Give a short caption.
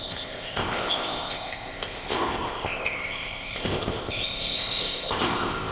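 Badminton rackets striking a shuttlecock in a doubles rally.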